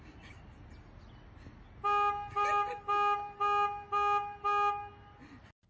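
Car horn honking six short times in quick succession, about two a second, over low street noise. The sound then cuts off abruptly to the near silence of a quiet room.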